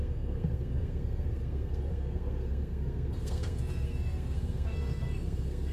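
Steady low rumble of a Wright New Routemaster (NB4L) double-decker bus under way, heard from inside on the upper deck. There is a knock a little before three and a half seconds in, and a faint high whine near the end.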